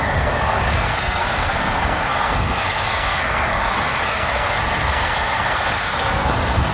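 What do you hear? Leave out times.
Jet airliner's engines running steadily while it taxis.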